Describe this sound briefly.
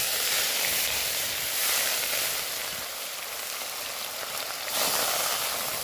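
Chopped onion, tomato and coriander hitting hot oil in an iron kadhai.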